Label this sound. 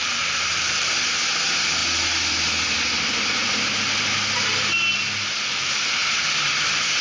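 traffic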